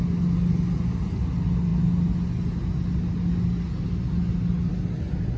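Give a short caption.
Steady low rumble of a running engine.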